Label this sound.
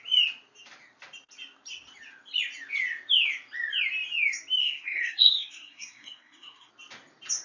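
songbird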